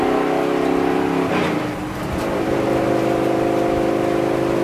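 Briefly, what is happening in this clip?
Race car engine running hard through a hot lap, heard from inside the cockpit.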